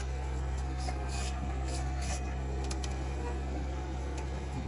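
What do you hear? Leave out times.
Komatsu D31P crawler bulldozer's diesel engine running steadily under load, with repeated metallic clanks and squeaks from the steel tracks.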